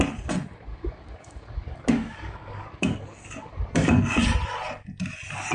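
Metal ladle stirring thick, freshly cooked rice pudding in a stainless steel pot, scraping the pot and moving through the rice and milk in irregular strokes, the loudest about three and a half seconds in.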